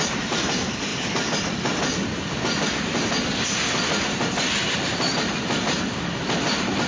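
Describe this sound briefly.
A long freight train of bogie oil tank wagons rolling past close by, its wheels clattering steadily over the rail joints.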